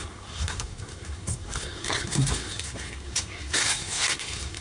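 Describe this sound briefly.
Cards and paper being handled on a tabletop.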